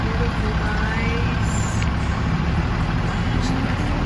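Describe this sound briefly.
Steady low rumble of wind buffeting the microphone, with faint distant voices heard now and then.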